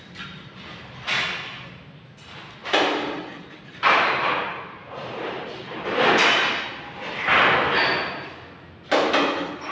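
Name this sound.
sheet metal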